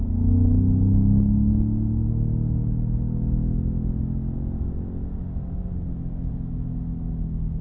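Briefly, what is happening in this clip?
Pickup truck engine running as it drives.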